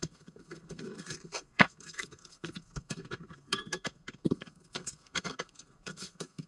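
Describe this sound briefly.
Irregular clicks, taps and small rattles of hands handling cable parts and the aluminium frame of a laser engraver while threading a new cable through it.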